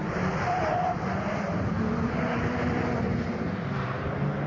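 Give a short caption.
Ford Focus RS Mk1's turbocharged four-cylinder engine revving hard and lifting off again and again as the car is thrown through a tight coned course, with its tyres skidding and squealing.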